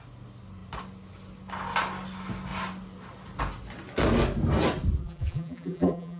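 Handling noise: a run of knocks, scrapes and clatters as objects are moved and set down, loudest in a cluster about four seconds in, over a low steady hum.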